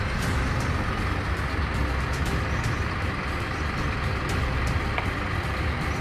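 Steady low rumble of a motor vehicle running, with a few faint ticks.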